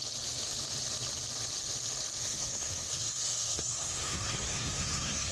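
Yam and bell pepper sauce sizzling in the pot, a steady high hiss.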